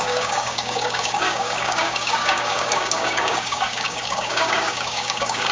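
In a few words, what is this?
fountain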